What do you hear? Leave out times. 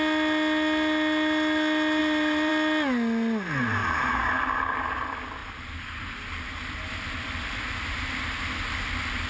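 Electric motor and propeller of an RC plane, heard from on board.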